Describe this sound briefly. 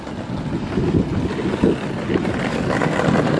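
Skateboard wheels rolling fast over rough, rocky tarmac, with wind buffeting the microphone.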